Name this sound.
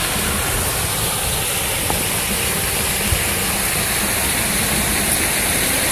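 rushing noise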